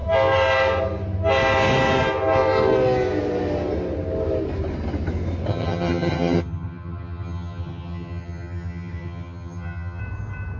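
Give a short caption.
Train horn sounding several loud blasts.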